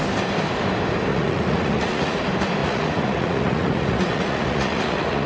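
New York City subway train running past an underground station platform: a steady rumble of steel wheels on rail, with a few faint clacks over rail joints.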